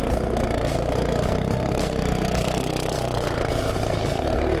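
Predator 212cc single-cylinder four-stroke engine of a Baja mini bike running under throttle while the bike spins donuts in snow, its revs rising and falling a little and dipping slightly near the end.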